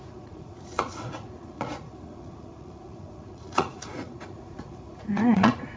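Kitchen knife cutting an onion into wedges on a cutting board, with a few sharp knocks of the blade meeting the board about a half, one and a half and three and a half seconds in. A woman gives a brief murmur near the end.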